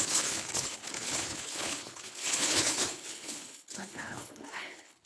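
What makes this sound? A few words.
plastic wrapping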